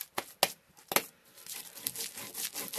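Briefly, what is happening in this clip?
Hands gathering and pressing coarsely ground nixtamal masa on a stone metate: soft crumbly rustling.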